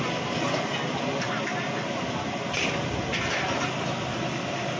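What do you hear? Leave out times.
Metal spatula scraping against a large wok during stir-frying, a few sharp scrapes, over the steady din of a busy market with voices.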